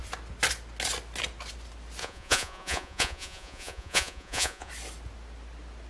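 A deck of tarot cards shuffled by hand: a run of short, sharp card slaps at an uneven pace of about two or three a second, stopping shortly before the end.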